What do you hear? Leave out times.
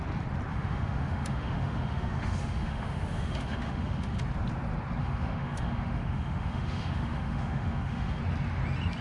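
Wind buffeting an action-camera microphone: a steady low rumble.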